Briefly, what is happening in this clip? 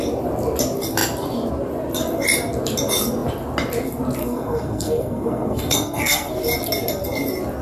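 Metal forks clinking and scraping against plates as people eat, in scattered small clicks over a low steady hum.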